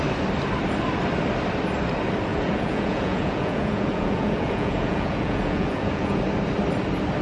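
Steady roar of jet aircraft engines heard across an airport apron, with a faint steady hum running underneath.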